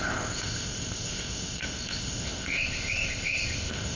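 Steady high chirring of insects. A single sharp click comes about one and a half seconds in, and three short chirps follow about a second later.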